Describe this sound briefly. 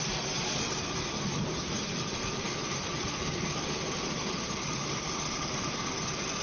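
Miniature steam locomotive hauling a riding car, heard from aboard the train: a steady running noise of the engine and wheels on the rails, with a few sharp clicks.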